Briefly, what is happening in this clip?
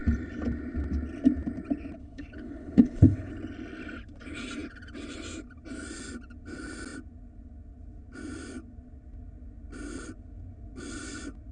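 Barn owls hissing in a nest box.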